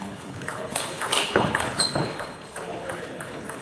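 Table tennis rally: the ball clicking off the bats and the table in quick alternation, the hits coming thickest in the middle, with a brief high squeak about halfway through.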